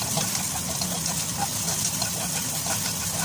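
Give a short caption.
Chopped ginger, garlic, scallion and dried chilies sizzling in hot oil in a wok as they are stirred with a spatula, over a steady low hum.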